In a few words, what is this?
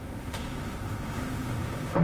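catcher's mitt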